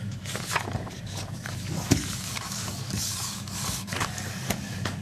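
Sheets of paper being handled and shuffled on a desk, with irregular rustles and light taps, over a steady low hum.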